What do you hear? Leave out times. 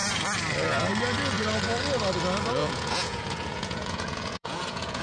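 Small two-stroke engine of a gas-powered 1/5-scale RC car, revving up and dropping back again and again as it drives.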